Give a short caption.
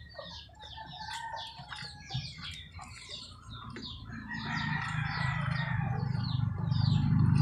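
Small birds chirping over and over in quick, short falling notes.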